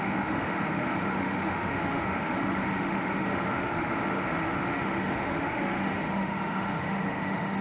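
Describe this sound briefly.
Kingston HD-22160 gear-head lathe running with the carriage traversing under longitudinal power feed.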